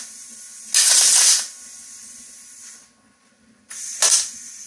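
Short tack welds on 16-gauge aluminium sheet with a MIG spool gun: brief hissing, crackling bursts of about half a second each. One ends right at the start, one comes about a second in, and one about four seconds in.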